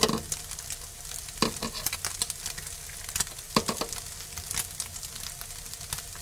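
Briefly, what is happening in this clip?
Pieces of chicken kebab meat sizzling in a frying pan, a steady hiss, with a few sharp clicks now and then.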